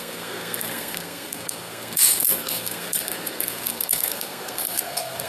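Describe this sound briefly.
Metal links of a Leatherman-style multitool bracelet clicking and clinking as it is handled and fastened on the wrist.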